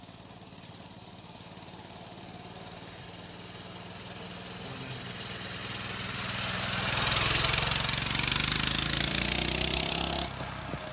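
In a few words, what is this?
tractor engine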